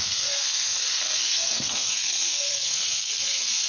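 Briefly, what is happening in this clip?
Shredded chicken, cabbage and capsicum frying in ghee in a karahi, sizzling steadily while being stirred, with irregular scrapes and knocks against the pan.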